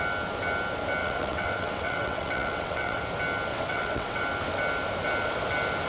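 Railway level-crossing warning bell ringing steadily, about two dings a second, over the faint rumble of an approaching freight train.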